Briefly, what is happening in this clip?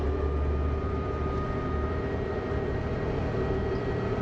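Cabin sound of a 2011 New Flyer D60LFR articulated diesel bus cruising at freeway speed: its Cummins ISL9 diesel and Allison B500R transmission running under a steady low road and tyre rumble.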